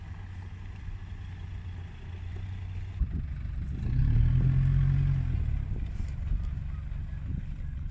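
Pickup truck engines running as 4x4 off-road trucks drive over a dirt track. About three seconds in the sound changes abruptly to a nearer truck engine, which gets louder for a couple of seconds and then eases off.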